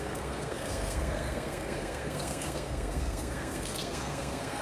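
Bathroom sink tap running steadily, water streaming from the faucet into the basin.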